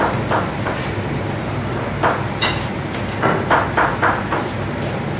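Kitchen clatter: irregular sharp knocks and clinks of utensils or tools on hard surfaces, with a quick run of four knocks about two-thirds of the way through, over a steady background hum.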